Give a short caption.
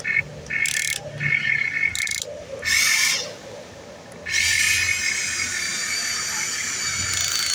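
Huina 1592 RC excavator's electric gear motors whining in several short bursts.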